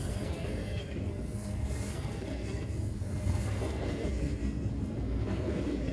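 Freight train cars rolling past at speed: a steady, loud rumble of steel wheels on rail, with brief high-pitched wheel screeches.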